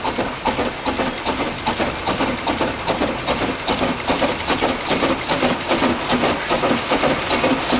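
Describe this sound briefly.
Narrow-gauge steam train of loaded clay wagons passing.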